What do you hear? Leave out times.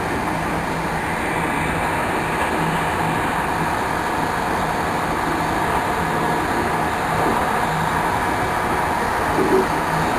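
InterCity train running along the line, heard from inside its last carriage: a steady rolling rumble of wheels on rail with a faint low hum underneath.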